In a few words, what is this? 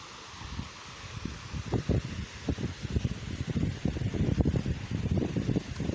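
wind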